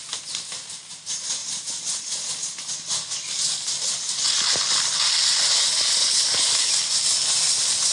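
Rice husks pouring from a sack onto a muddy path in a steady hiss, with scattered footsteps. The hiss grows louder about halfway through. The husks are being spread to give grip on the wet, slippery track.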